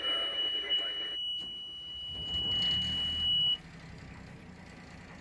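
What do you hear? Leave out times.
Yanmar 3GM30F three-cylinder diesel being started.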